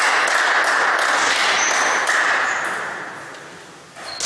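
Table tennis ball clicks, bat hits and table bounces, in quick succession. A loud, even rush of noise fills the first two seconds or so and fades away by about four seconds in.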